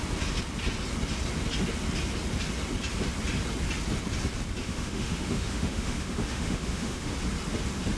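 Diesel-hauled freight train of box wagons running past, a steady rumble with its wheels clicking over rail joints, the clicks clearest in the first half.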